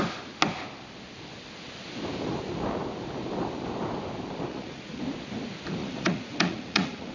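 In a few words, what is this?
hammer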